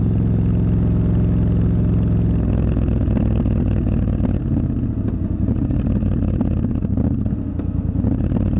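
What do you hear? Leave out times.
Triumph Scrambler 1200 XC's 1200 cc parallel-twin engine under way.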